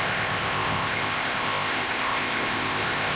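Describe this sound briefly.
Steady industrial machinery hum from a power plant.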